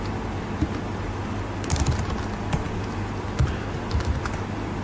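Computer keyboard keystrokes: about half a dozen separate taps, beginning about two seconds in.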